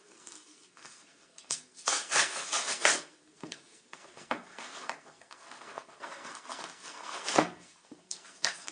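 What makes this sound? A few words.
paper envelope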